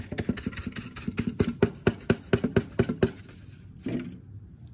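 A rapid, even series of sharp taps, about five a second, that stops a little after three seconds in, followed by one more thump about a second later.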